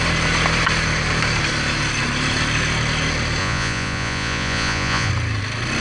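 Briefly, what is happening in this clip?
ATV engine running while the quad rides a muddy trail, its pitch rising and falling with the throttle over steady tyre and wind noise.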